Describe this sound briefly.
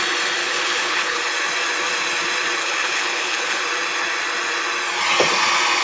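Handheld gas torch being lit.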